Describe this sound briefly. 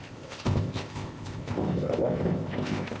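Maxin India twin-shaft shredder's toothed cutters tearing and crunching a metal pail and sheet-metal scrap: a continuous irregular crackle of tearing metal, with a few loud sharp cracks, over a low steady machine hum.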